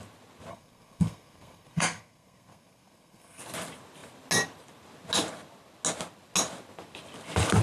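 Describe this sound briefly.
Metal spoon clinking and scraping against a ceramic plate while mashing banana into crushed biscuit crumbs. The sound comes as irregular sharp taps and short scraping flurries with pauses between them.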